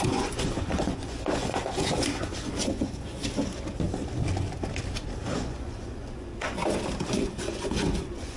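Handling noise inside a cardboard shipping box: cardboard and foam packing rustling and scraping, with scattered small knocks and clicks.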